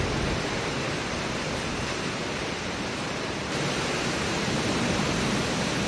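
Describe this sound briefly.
Gale-force cyclone wind with heavy rain.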